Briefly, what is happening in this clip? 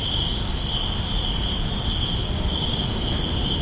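Insects trilling steadily at a high pitch, with a low background rumble underneath.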